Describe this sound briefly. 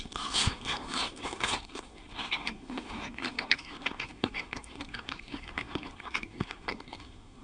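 Close-miked eating: biting into and chewing crispy breaded chicken schnitzel, a run of wet clicks and crunches.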